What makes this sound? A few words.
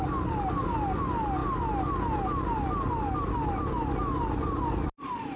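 police siren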